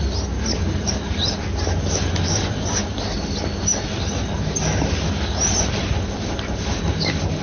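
Soft close-miked ASMR sounds: faint, irregular small clicks and crackles, a few a second apart, over a steady low hum and a thin high-pitched whine.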